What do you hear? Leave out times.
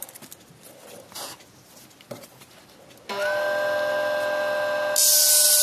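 Light handling noises as an 80-grit sanding disc is fitted.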